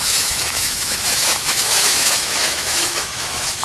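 Footsteps shuffling and running through a thick layer of dry fallen leaves, a continuous crunching rustle that swells and fades with each stride.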